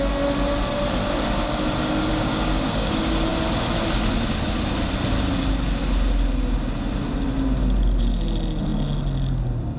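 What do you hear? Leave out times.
A tuned 2014 Nissan GT-R's twin-turbo 3.8-litre V6, converted to E85 and fitted with a 4-inch cat-back exhaust, heard from inside the cabin at full track pace.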